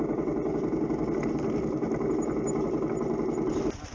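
Kawasaki KLR 650's single-cylinder four-stroke engine running hard and loud, then dropping away sharply about four seconds in.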